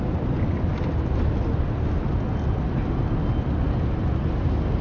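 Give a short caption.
Wind buffeting the microphone of a camera on a moving bicycle, over city street noise.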